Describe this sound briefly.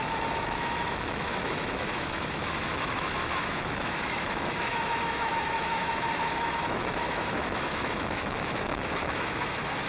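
Go-kart engine heard on board while the kart is moving on the track: a steady drone under a constant rush of noise, its pitch rising and falling gently with the throttle.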